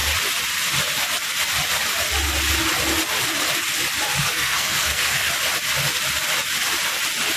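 Steady rain falling on garden plants and gravel: an even, unbroken hiss of drops.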